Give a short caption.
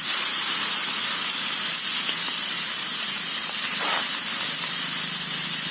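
Pieces of spotted dove meat sizzling and frying in melted butter in a small camping pot, over the steady hiss of a portable gas stove's burner.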